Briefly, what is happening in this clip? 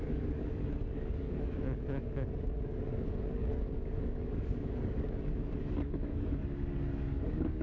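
BMW S1000R's inline-four engine running at road speed under a constant rush of wind noise. The engine note rises slightly, falls away as the bike slows, runs steady.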